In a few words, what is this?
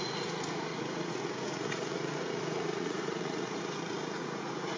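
ambient noise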